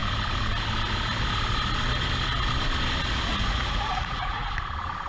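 Motorcycle engine running as the bike rides fast, under a steady rush of wind and road noise.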